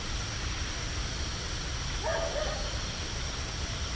新龍路599號, Xinlong Rd., Xinpu Township - Dog sounds
early morning, Dog sounds, Frogs, Insects, stream, Binaural recordings, Sony PCM D100+ Soundman OKM II
Xinpu Township, Hsinchu County, Taiwan